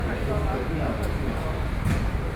Outside the library, Binaural recordings, Zoom H4n+ Soundman OKM II ( SoundMap2014016 -18)